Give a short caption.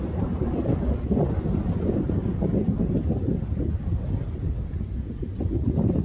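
Wind buffeting the microphone: a low, gusting rumble that swells and eases.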